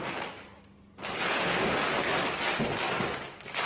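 Plastic grocery packaging rustling and crinkling as it is handled: a short burst, a brief lull, then a louder, longer stretch of crinkling from about a second in that stops just before the end.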